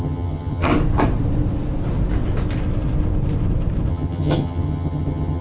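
A few small hard clicks and knocks of toiletries being handled at a bathroom mirror cabinet: two close together about half a second in, and a sharper one near the end. A steady low hum runs underneath.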